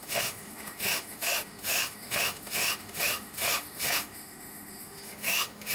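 Fresh coconut flesh being grated out of a half shell with a hand-held coconut scraper (kuruni), in short, even scraping strokes about two a second. There is a pause of about a second just past the middle before the strokes resume.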